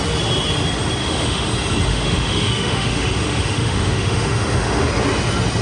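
Steady rumble and rattle of a passenger train under way, heard from inside the carriage through an open window.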